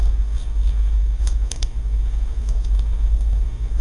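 Computer mouse scroll wheel clicking in small irregular runs as the view zooms in and out, over a steady low hum.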